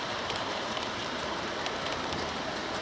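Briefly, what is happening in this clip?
OO gauge model trains running on the layout: a steady rattling hiss of small metal wheels rolling on the rails.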